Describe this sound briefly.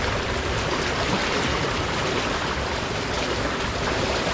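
Steady rushing noise of flowing water.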